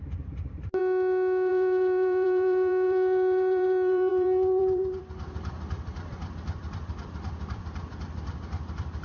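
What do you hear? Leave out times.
RGE-20 diesel-electric locomotive idling with a steady low throb.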